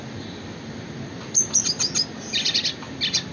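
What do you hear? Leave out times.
Red siskin (Spinus cucullatus) singing: short twittering phrases, chirps and fast trills.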